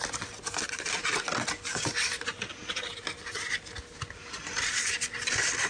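Thin card and paper rustling, with irregular small clicks and taps, as an Apple documentation folder is opened and its leaflets are leafed through. It gets busier near the end.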